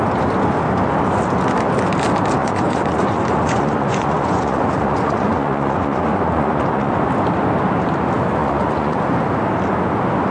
Soundscapes > Nature
Recorded on 29 December 2025 at the ruins of Pirita Convent, using a Schoeps MiniCMIT GR microphone with a Rycote Windshield Kit MiniCMIT. Recorder: Sound Devices MixPre-6 II, testing different NoiseAssist settings. Audible elements include leaf rustling and relatively strong wind. The weather was cold (−2 °C). For this specific recording, NoiseAssist is set to 0 dB. Salvestaja Sound Devices MixPre-6 II kus katsetasin erinevaid NoiseAssist seadistusi. Kuulda on lehtede klõbinat ja suhteliselt tugevat tuult. Ilm oli väga kõle, -2 kraadi C. Selle konkreetse salvestise juures on N.Asst seadistatud 0 dB.